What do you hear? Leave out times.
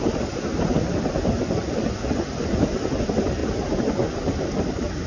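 Surf breaking and washing up the shore, with wind buffeting the microphone as an uneven low rumble.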